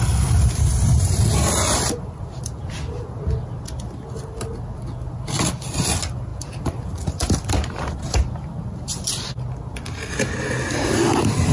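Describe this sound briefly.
Cardboard shipping box and packaging being torn open by hand.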